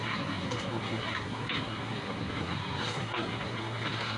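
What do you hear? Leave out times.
A spatula stirring a thick pork stew in a stainless steel wok, with a few sharp clicks of the spatula against the metal pan, over a steady low hum.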